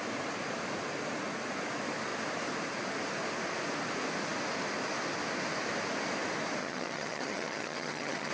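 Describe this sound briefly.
Pacific Ocean surf breaking on a sandy beach, heard as a steady, even rush of water without distinct single crashes.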